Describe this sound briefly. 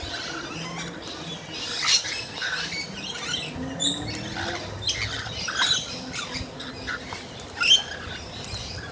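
Rainbow lorikeets chirping and chattering in short, high-pitched calls while they feed at a seed dish, with scattered sharp clicks among the calls.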